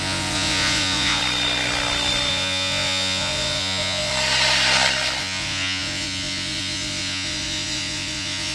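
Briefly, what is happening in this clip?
Radio-controlled model helicopter in flight.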